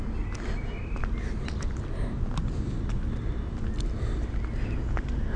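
Footsteps of a person walking on a paved path, heard as scattered short taps over a steady low rumble.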